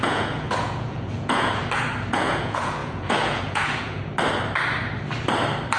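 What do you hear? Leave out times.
Table tennis ball being hit back and forth, striking paddles and table in a long run of sharp, quick clicks, with voices in the background.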